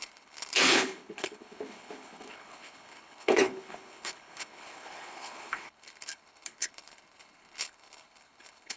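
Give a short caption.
Cordless power driver run in several short bursts as it drives the bolts of a diesel fuel filter bracket.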